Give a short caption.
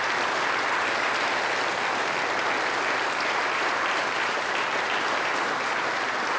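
A large crowd applauding steadily.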